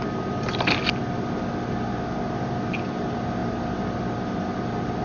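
Steady hum with several fixed pitches, like a running appliance, with a few faint clinks of a metal spoon against a glass dish about a second in and again near three seconds.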